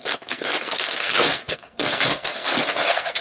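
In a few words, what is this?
plastic bag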